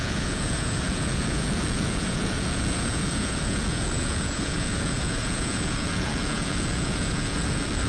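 Bajaj Pulsar NS125 motorcycle at full speed, about 100 km/h: loud, steady wind rush on the microphone over the single-cylinder engine held at high revs. A faint steady hum comes in about halfway through.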